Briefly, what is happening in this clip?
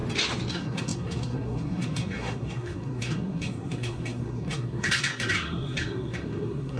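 Small metallic clinks and rattles in a few short clusters as screws are taken out and a bicycle chain guard is handled, over a steady low hum.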